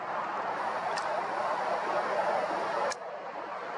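Road vehicle going by, its tyre and engine noise swelling and then cutting off suddenly about three seconds in.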